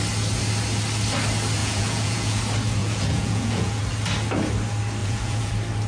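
Steady machine hum with an even hiss, as from refrigeration or ventilation equipment. A few short knocks and scrapes of a kitchen knife on a plastic cutting board, about one, three and four seconds in.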